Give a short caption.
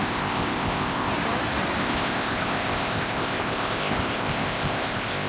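Floodwater rushing through a street: a steady, even noise of fast-flowing muddy water.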